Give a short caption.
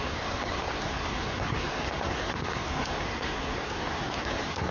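Rain falling steadily, with frequent sharp, irregular drop hits close by.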